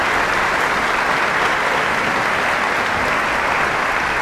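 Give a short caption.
Audience applauding steadily.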